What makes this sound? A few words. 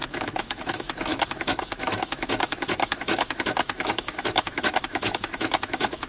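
toy game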